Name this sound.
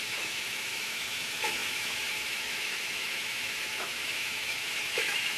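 frying bacon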